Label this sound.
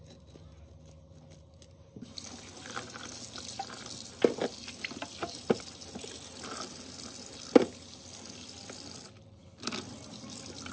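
water tap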